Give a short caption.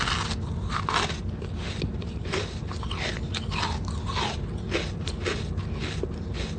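Red brick being chewed close to the microphone: gritty crunches and crackles in quick, irregular succession.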